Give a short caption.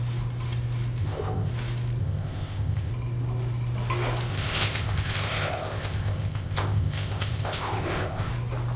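A steady low hum, with scattered soft rustles and clicks of hands and hair against the head and the padded table as a patient's head is held and positioned for a chiropractic neck adjustment.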